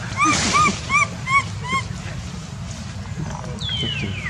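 Baby macaque calling: five short, high squeaks in quick succession, then near the end a longer whistle-like call sliding down in pitch.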